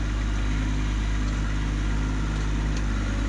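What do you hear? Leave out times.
Kubota B2601 compact tractor's three-cylinder diesel engine running steadily while the tractor drives.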